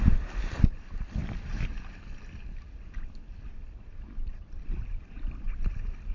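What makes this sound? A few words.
dog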